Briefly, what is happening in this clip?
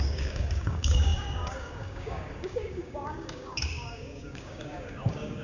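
Pickleball rally.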